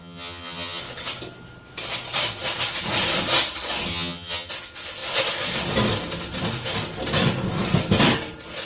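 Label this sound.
handling noise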